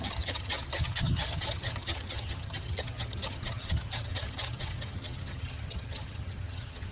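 Mahangu (pearl millet) grain rattling and pattering in a flat woven basket tray as it is shaken and tipped to sort the grain, a quick run of small dry clicks. A few low thuds come in between, and the rattle dies away near the end.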